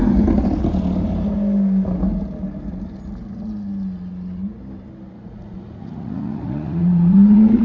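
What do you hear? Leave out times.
Lamborghini Aventador LP700-4's 6.5-litre V12, straight-piped through a Capristo exhaust with no silencers, revving hard as the car drives past.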